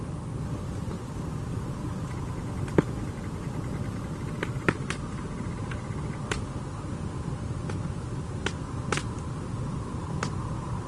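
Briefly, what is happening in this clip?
Wood campfire crackling: scattered sharp pops and snaps over a low steady rumble.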